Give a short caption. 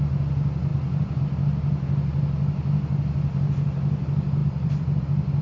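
Diesel engine of a Nishitetsu city bus idling while the bus stands still, heard from inside the cabin as a steady low drone.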